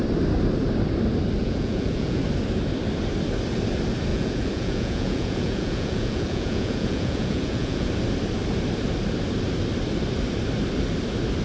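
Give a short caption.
Steady rush of water pouring from a dam spillway's open flood gates into churning tailwater, mixed with wind buffeting an action-camera microphone.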